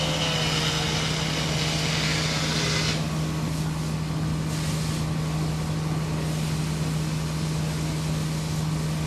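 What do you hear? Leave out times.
An engine running steadily, a constant low drone.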